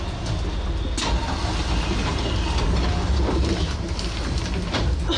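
Low steady rumble and hum inside the cab of a Keihan electric train standing at a station, with a sharp click about half a second in and a short cluster of knocks and brief pitched sounds near the end.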